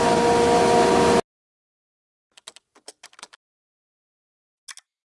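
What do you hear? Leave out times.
Mazak Variaxis i-600 5-axis machining center running.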